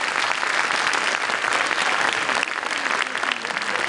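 Audience applauding: many hands clapping densely and steadily.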